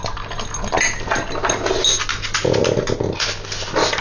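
Pug eating dry kibble from a ceramic bowl: crunching and chewing, with pieces clicking against the bowl in quick irregular taps, and a short breathy sound about two and a half seconds in.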